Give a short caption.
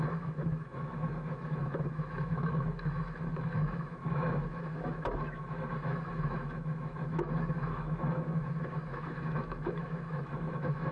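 Fat bike's wide tyre rolling over snow, picked up through the bike-mounted camera as a steady, loud rumble and hum, with a few sharp knocks from bumps along the way.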